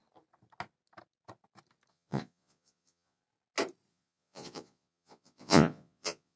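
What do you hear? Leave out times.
Scattered short clicks and knocks of handling and moving about.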